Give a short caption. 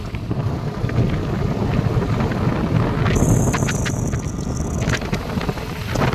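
Wind rushing over the microphone with the running of a motorcycle engine and its tyres on a rough dirt road.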